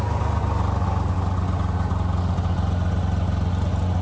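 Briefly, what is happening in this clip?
Snowmobile engine running while riding along a trail towing a sled.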